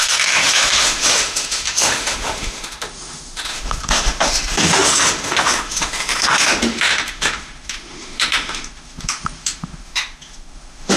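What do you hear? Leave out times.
Footsteps crunching and scraping over grit and rubble on concrete stairs and floors, in several bursts with short pauses between.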